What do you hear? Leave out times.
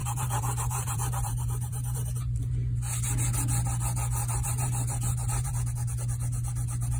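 Graphite pencil shading back and forth on graph paper in rapid, continuous strokes, with two short pauses.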